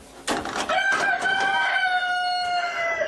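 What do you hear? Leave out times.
A rooster crowing: a couple of short calls.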